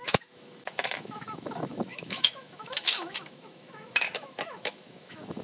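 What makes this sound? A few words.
wooden boards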